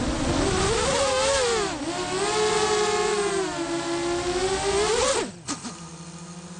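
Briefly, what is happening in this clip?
FPV quadcopter's brushless motors and propellers whining, heard from its onboard camera, the pitch rising and falling with the throttle.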